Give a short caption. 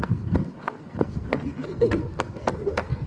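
People running on pavement.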